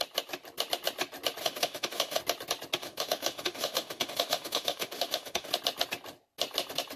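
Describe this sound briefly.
Typing on a 1966 Singer Professional T-62 manual typewriter, a rebadged Royal Safari: fast runs of keystrokes, the typebars clacking against the platen.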